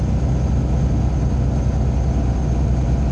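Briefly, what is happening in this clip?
MAZ-203 city bus driving, heard from inside the passenger cabin: a steady low engine drone with road noise.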